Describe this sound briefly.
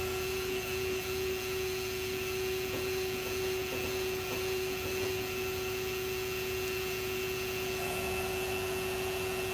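A steady mechanical whine over a low rumble.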